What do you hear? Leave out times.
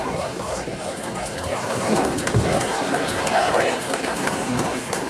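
Indistinct chatter of several people talking at once, with scattered sharp clicks.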